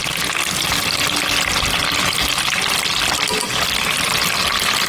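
Mozzarella sticks deep-frying in hot oil, a steady dense crackling sizzle.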